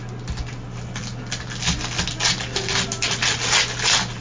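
A foil Panini Mosaic basketball card pack being torn open and crinkled by hand: a run of sharp crackles and rips starting about a second in, loudest near the end.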